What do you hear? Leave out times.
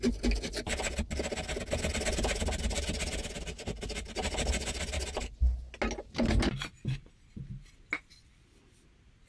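Chisel paring and scraping at the mouth of a beech wood plane body.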